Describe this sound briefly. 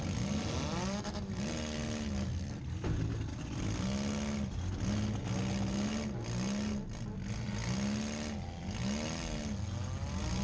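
A compact demolition derby car's engine, heard from inside the stripped cabin, revving up and down over and over as the car drives and reverses, with occasional bangs of metal hitting metal.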